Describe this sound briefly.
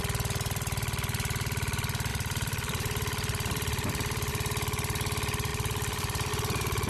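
Small single-cylinder diesel engine starting.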